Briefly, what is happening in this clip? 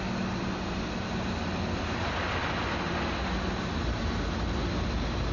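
Hankyu electric commuter train running through a covered station platform.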